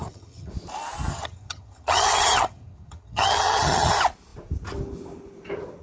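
Cordless drill run in two short bursts, about a second apart, its motor whine spinning up and winding down each time. Light knocks and clicks of handling come between them.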